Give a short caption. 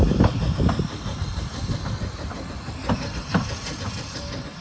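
Narrow-gauge steam locomotive hauling a train of coaches past.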